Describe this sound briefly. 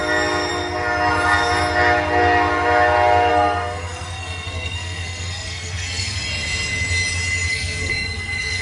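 Freight train rumbling past.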